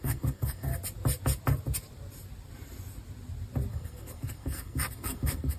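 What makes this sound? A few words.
pencil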